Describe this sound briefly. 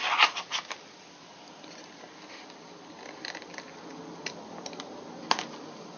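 Scissors snipping paper while trimming around a cut-out.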